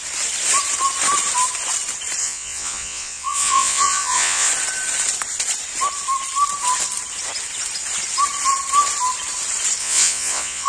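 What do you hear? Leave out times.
Indian cuckoo calling its four-note whistled phrase.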